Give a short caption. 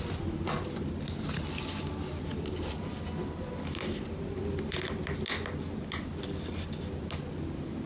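Air-dry clay being squeezed, pulled apart and pressed by hand, giving irregular soft crackles and tearing sounds with scattered sharp clicks.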